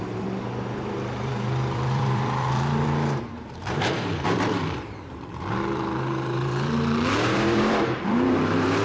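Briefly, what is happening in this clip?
Monster truck engine running hard, its pitch climbing and falling with the throttle, broken by several quick throttle lifts and re-openings.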